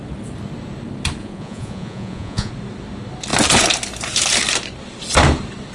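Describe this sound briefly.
A chef's knife slicing through raw pork loin on a plastic cutting board.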